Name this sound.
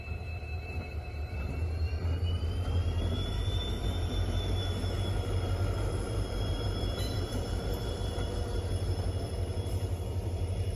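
train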